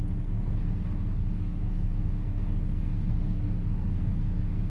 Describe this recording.
In the fishing port, Zoom H2n MS+XY